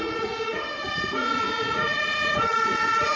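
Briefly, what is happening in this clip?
Fire engine siren sounding.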